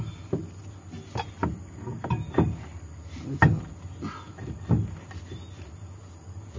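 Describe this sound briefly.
Hand tools and steel bolts clinking and knocking irregularly against a propeller shaft center bearing mount while it is being bolted up under a pickup.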